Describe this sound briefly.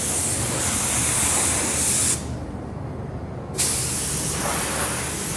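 Gravity-feed paint spray gun hissing steadily as it sprays primer onto a car fender in overlapping passes.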